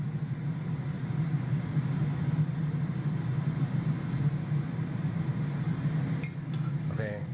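Steady low hum of a kitchen fan running, with a light hiss over it. A few light clicks near the end, from metal tongs against the wok.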